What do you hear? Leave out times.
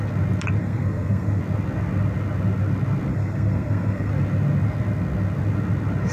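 Steady low background rumble, with two short hisses and a single sharp click.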